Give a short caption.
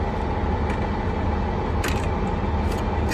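Steady low rumble of an idling diesel engine, with a few sharp plastic clicks as dash trim around the steering column is worked loose by hand.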